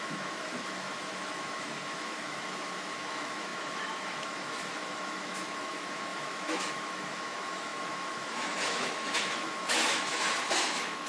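Foundry crucible furnace running, with a steady rush of blown air and a thin high whine. Near the end a few sharp metallic clinks and clatters as metal pieces are handled.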